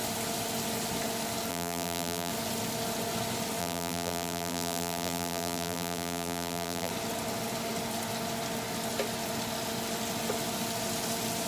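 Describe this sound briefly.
Black tiger shrimp sizzling steadily in garlic butter in a grill pan as a wooden spatula turns them, with a few light knocks of the spatula against the pan. A steady hum runs underneath.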